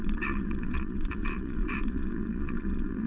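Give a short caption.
Steady road and wind rumble picked up by a camera mounted on the handlebars of a moving bicycle, with frequent small clicks and rattles of the mount over the asphalt.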